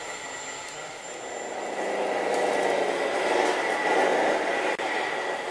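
Radio-controlled scale model trucks running: a steady noise from their drives and sound units with a faint thin whine, swelling louder in the middle. It breaks off sharply for an instant about four and a half seconds in.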